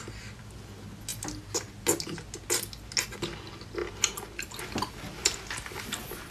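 Close-up mouth sounds of a person chewing and biting rubbery raw octopus: irregular wet clicks and smacks, one or two a second, over a steady low hum.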